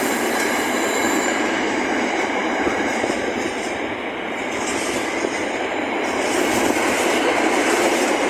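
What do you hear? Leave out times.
Flat wagons of a freight train rolling slowly past, wheels clattering over the rail joints.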